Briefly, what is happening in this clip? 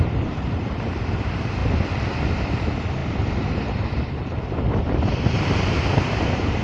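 Wind buffeting the microphone with a steady low rumble over small ocean waves washing onto a sandy beach.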